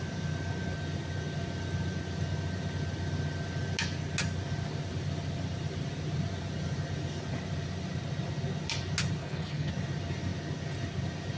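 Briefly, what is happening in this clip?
Click-type torque wrench breaking over at its 100 ft-lb setting on the connecting rod cap bolts.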